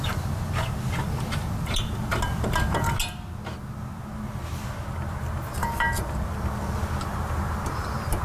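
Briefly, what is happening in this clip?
Hand ratchet clicking in rapid runs while the brake caliper bracket bolts are run in, with scattered metal clinks over a steady low hum.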